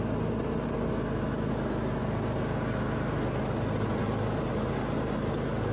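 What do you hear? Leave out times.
John Deere X320 lawn tractor's engine running steadily while the tractor drives along, a constant hum.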